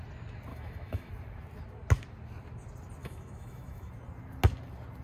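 A volleyball struck by players' hands during a rally: two sharp slaps about two and a half seconds apart, with a fainter tap about a second in, over a low steady background rumble.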